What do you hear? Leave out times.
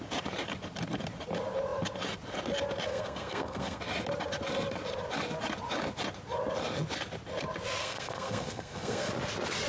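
Hands refitting a car's foam-backed under-glovebox trim panel and turning its plastic wing nuts: a busy run of small plastic clicks and knocks, with rubbing and rustling.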